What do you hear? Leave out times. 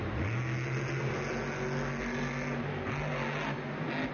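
Monster truck's supercharged V8 engine revving hard again and again, its pitch rising and falling, with several short bursts of noise over it.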